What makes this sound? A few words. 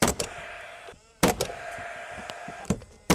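nail gun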